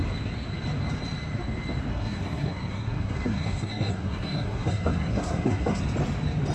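Passenger train coaches running over the rails: a steady wheel rumble with a thin, high wheel squeal held throughout, and a quick run of sharp track clicks from about four seconds in.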